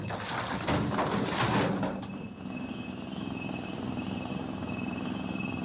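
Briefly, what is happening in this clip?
SANY hydraulic excavator's diesel engine running steadily under load, with a steady high whine, while it loads broken rock into a steel dump-truck body.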